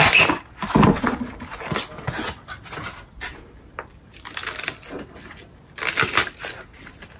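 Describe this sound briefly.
A fresh bamboo shoot being husked by hand: a knife slits through the tough outer husk in a string of short cuts.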